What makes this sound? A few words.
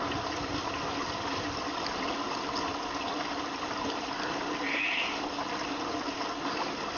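frog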